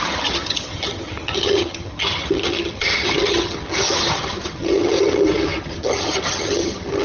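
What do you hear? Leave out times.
Sandpaper rubbed by hand over an old wooden desk panel.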